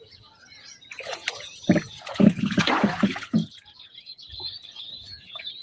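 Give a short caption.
Gill net being hauled in over the side of a wooden boat: water splashing and dripping in two bursts, with a few short knocks.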